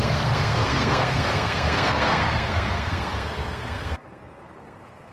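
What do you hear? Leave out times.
An easyJet airliner's jet engines running loud as it moves along the runway, mixed with heavy wind buffeting on the microphone.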